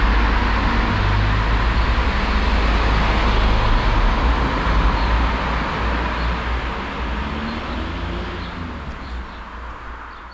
wilwerdange, church bells
The church of Wilwerdange stands close to the main street. The sound of the passing by traffic and the 18.00 church bells.
Wilwerdange, Kirchenglocken
Die Kirche von Wilwerdange steht nah an der Hauptstraße. Das Geräusch von vorbeifahrendem Verkehr und die 18.00 Uhr-Glocken.
Wilwerdange, cloches de l'église
L’église de Wilwerdange est située à proximité de la rue principale. Dans le lointain, on entend le trafic qui passe et le carillon de 18h00 de l’église.
Project - Klangraum Our - topographic field recordings, sound objects and social ambiences